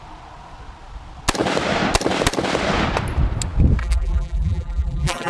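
AR-15 rifle shots: several sharp reports at uneven intervals starting about one and a half seconds in, over a steady rush of noise.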